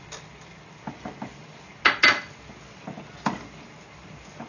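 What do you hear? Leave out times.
A spatula knocking and scraping against a metal saucepan while stirring sautéed onion and grated cheese: scattered clinks.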